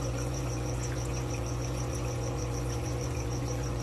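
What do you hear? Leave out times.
Steady electrical hum of running aquarium equipment, with a high, fast-pulsing tone over it.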